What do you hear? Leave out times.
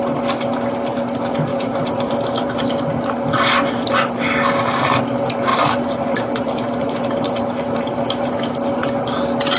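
Mukbang eating sounds: metal chopsticks and spoon against a ceramic bowl.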